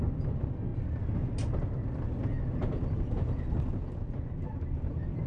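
Steady engine and road rumble heard inside the cabin of a moving bus, with a sharp click about one and a half seconds in.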